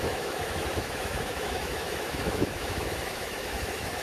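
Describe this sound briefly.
Ocean surf breaking and washing around shoreline rocks: a continuous rushing noise with a heavy low rumble, swelling each time a wave comes in and foams over the rocks.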